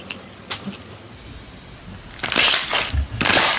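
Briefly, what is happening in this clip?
Hands squeezing, pressing and stretching slime in several short clips: bead-filled floam, slime pushed through a wire mesh, and pink slime with crunchy pieces. The result is runs of crackling, popping and crunching.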